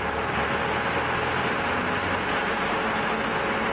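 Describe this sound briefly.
Concrete pump with mixer running steadily: a constant loud machine drone with a steady hum.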